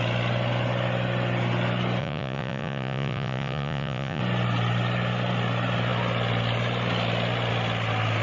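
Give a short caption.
Tractor engine running steadily.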